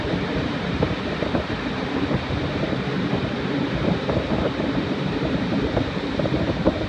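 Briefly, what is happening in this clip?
Passenger carriage running along the line, heard from an open window: steady wind buffeting the microphone over the rumble and clatter of wheels on rail.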